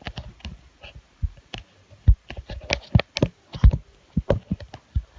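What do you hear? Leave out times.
Handling noise: irregular clicks and knocks close to the microphone as the recording device is moved about and small plastic toys are set down on a tabletop.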